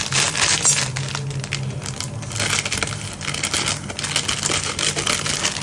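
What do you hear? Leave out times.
Foil tea-pod sachet crinkling and tearing as it is handled and opened, with a couple of sharp clicks among the crackle.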